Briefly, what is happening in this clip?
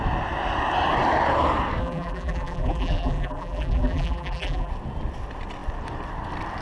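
Wind buffeting a chest-mounted action camera's microphone while riding a bicycle on a paved road, a steady low rumble.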